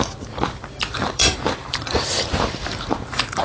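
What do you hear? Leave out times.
Crunching and chewing of a mouthful of buff chowmein: a run of short crisp crunches.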